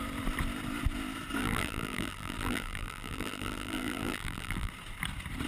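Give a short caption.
Husaberg enduro motorcycle ridden along a rough forest trail, its engine revving up and easing off again and again. There are frequent knocks and rattles from the bike jolting over the ground, over a low rumble.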